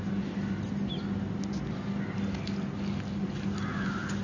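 Steel ladle stirring thick, coarse-ground rice-and-lentil adai batter with chopped onion and grated coconut in a stainless steel bowl: soft wet squishing with a few light clicks of the ladle against the bowl, over a steady low hum.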